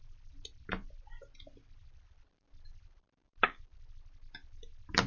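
Stack of Panini Donruss basketball trading cards being shuffled through by hand, card stock sliding and flicking with soft clicks. Three sharper snaps stand out, about one, three and a half and five seconds in, the last the loudest.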